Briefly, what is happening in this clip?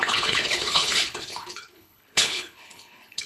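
Bathwater bubbling and gurgling in several separate bursts with short pauses, as a man breathes out underwater in a bathtub, partly through a short length of garden hose.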